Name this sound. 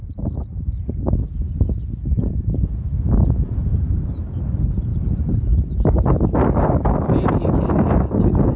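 wind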